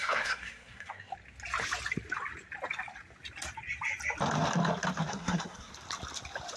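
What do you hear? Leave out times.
Shallow water splashing and sloshing, irregular and close, as a mass of eel-like fish thrashes and a man wades in and grabs them by hand.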